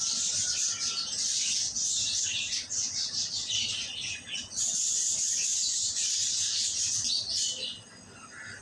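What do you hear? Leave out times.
Small birds chirping and twittering rapidly and continuously.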